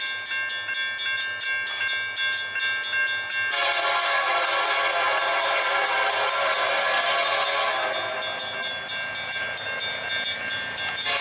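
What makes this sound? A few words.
train horn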